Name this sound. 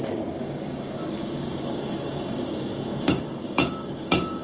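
hammer on anvil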